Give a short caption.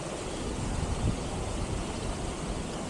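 Mountain stream rushing over boulders in cascades, a steady whitewater noise.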